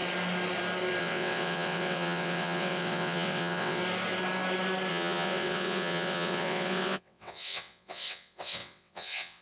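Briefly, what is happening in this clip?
Electric palm sander running steadily with 60-grit paper on a sheet of Formica ColorCore laminate, scuffing its shiny face so wood glue will hold.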